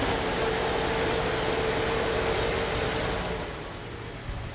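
Steyr 1500A's air-cooled V8 petrol engine running at a steady idle with a steady whine over it. It drops away to quieter background about three and a half seconds in.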